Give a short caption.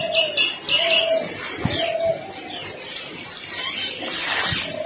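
Birds calling.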